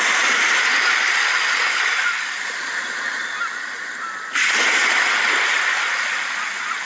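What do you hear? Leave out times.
Sea surf breaking on a sandy beach.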